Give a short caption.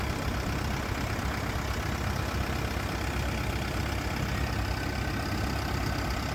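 Wheeled excavator's diesel engine idling steadily, heard close up from the open engine bay.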